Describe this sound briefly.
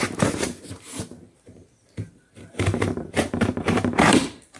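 Scissors slicing through packing tape on a cardboard box, with the tape crackling and the cardboard rustling in two spells of quick scraping and tearing.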